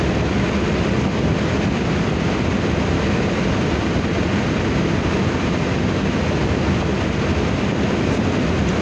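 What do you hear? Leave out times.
Steady road and wind noise inside a moving car, an even rushing with no pitched engine note standing out.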